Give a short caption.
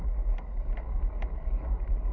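Heavy wind buffeting on the microphone of a handlebar-mounted camera as a road bicycle rolls at speed, a steady deep rumble with road and tyre noise.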